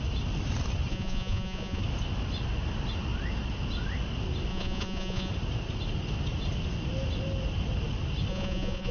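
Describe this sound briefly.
Small songbirds give short high chirps and call notes in scattered bursts, over a steady low outdoor rumble.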